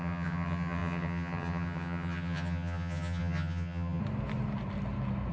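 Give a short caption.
Close-up eating sounds: biting and chewing a toasted banh mi sandwich, with crackling crunches of the crusty bread and rustles of its paper wrapper, over a low vehicle hum.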